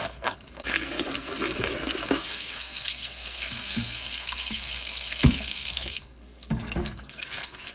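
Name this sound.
faucet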